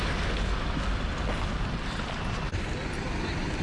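Outdoor street ambience: a steady low rumble of traffic on the road alongside.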